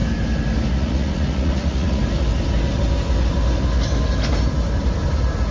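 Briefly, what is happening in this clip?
CSX diesel locomotive air horn blowing for the grade crossing in four blasts.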